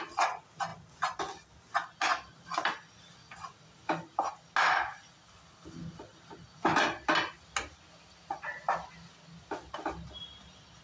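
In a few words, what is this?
spatula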